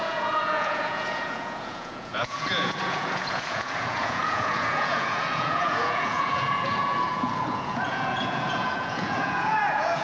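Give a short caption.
Basketball gym sound: players and spectators calling out and chattering, echoing in the arena.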